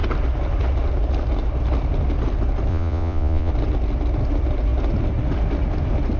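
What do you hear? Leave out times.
Wind rushing over the microphone and bicycle tyres rolling on the trail: a steady low rumble throughout.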